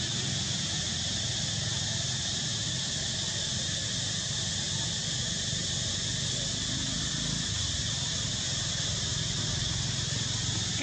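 Steady outdoor ambience: a continuous insect drone with a constant high tone over a low rumble. One short click comes near the end.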